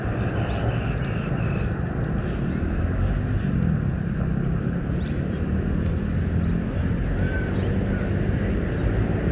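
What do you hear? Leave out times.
Steady low rumble of wind buffeting the camera microphone.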